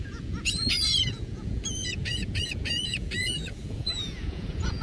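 Gulls calling: two calls about a second in, then a quick run of about six short, sharp calls, and a few fainter calls near the end.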